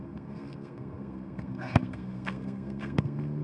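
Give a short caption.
Soccer ball being juggled, sharp taps of the ball on foot and thigh at an irregular pace.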